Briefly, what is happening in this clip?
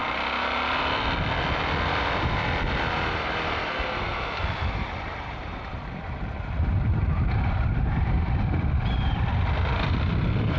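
Motorcycle engine running while the bike is ridden, its pitch rising and falling with the throttle.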